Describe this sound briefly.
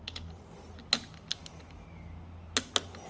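Torque wrench clicking as it tightens the lower triple clamp bolts to 15 N·m: single sharp clicks at irregular intervals, a dozen or more.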